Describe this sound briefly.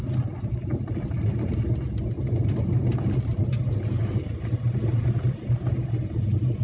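Motorcycle riding along a rough dirt track: a steady low rumble of engine and wind, with scattered light knocks from bumps.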